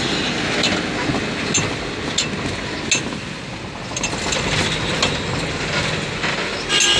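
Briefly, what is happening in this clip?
Cabin noise of a van on the move: steady engine and road rumble.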